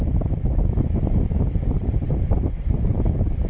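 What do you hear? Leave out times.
Aero-Clean 850 portable HEPA air filtration unit's 500 cfm fan running steadily, a constant rush of air from its outlet.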